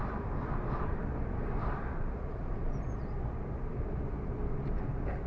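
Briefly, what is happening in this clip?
Steady engine and road noise of a car being driven through town, heard from inside the cabin.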